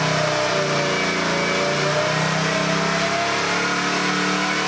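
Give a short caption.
Whipple-supercharged Ford 7.3L Godzilla V8 running on an engine dynamometer.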